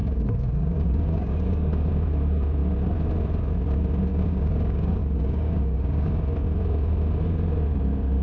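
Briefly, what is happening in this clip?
Polaris Pro XP side-by-side's engine running steadily as it drives along a trail.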